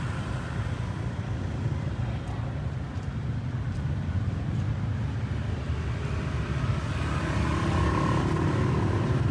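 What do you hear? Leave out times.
Street traffic noise.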